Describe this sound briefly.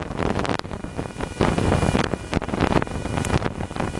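Wind buffeting the microphone in uneven gusts while a Cessna 150 flies level. Between the gusts a steady whine from the aircraft shows through.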